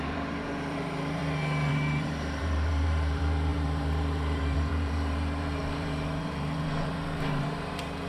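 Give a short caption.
Kubota BX23S compact tractor's three-cylinder diesel running steadily under working load, its note dipping and rising a little as the loader and grapple work.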